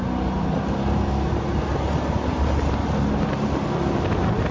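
Flat-bottomed motorboat under way: its outboard engine runs with a steady drone.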